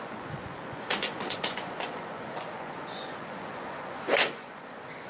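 A 3-iron striking a golf ball off a driving-range mat: one sharp crack about four seconds in. A quick run of faint clicks comes a few seconds before it.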